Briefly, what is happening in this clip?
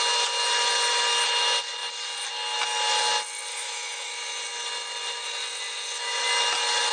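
Band saw running and cutting a spoon blank out of oak, its sawing noise swelling and dipping as the board is fed and turned along the curved outline.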